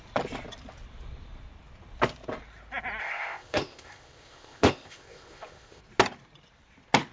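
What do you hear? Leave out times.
Eight sharp knocks at uneven intervals, blows of weapons on shields in a Viking reenactment fight.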